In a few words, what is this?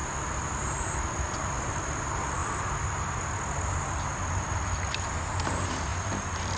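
fish splash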